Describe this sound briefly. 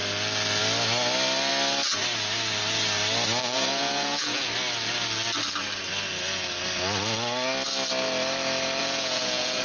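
Petrol brush cutter fitted with an XLK floating blade and vine-cutting attachment, running under load as it mows through vine-tangled weeds.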